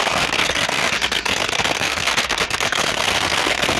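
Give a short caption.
A 16,000-count roll of Red Apple flash crackers going off in a continuous, densely packed string of sharp bangs, so fast that they run together into one steady crackle.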